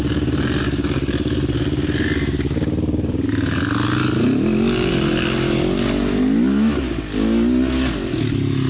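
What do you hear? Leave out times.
Sport quad (ATV) engine running under way, its pitch rising and falling with the throttle several times.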